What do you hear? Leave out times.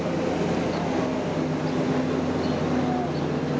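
Engine of a vintage military truck running as the truck drives slowly past.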